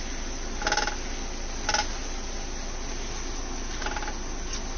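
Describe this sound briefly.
Diced apples sizzling in bubbling sugar syrup in a nonstick grill pan, a steady hiss.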